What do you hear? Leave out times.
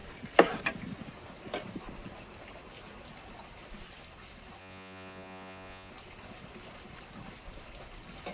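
A cleaver cutting through sausage onto a wooden cutting board.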